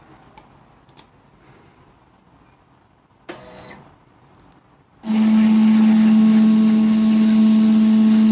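Stepper motors of a home-built CNC gantry moving the pen carriage at constant speed. A loud, steady single-pitched hum with overtones starts suddenly about five seconds in, after a quiet stretch with a few faint clicks.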